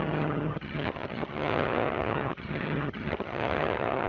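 Aerial fireworks bursting overhead: a continuous rush of crackling with several sharper bangs.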